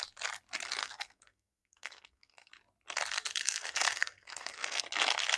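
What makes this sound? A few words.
candy wrapper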